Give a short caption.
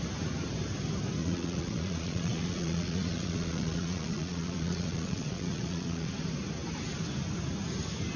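Steady low rumbling background noise with a faint hum, unchanging throughout.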